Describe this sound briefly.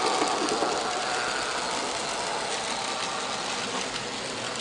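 N gauge model trains running on the track.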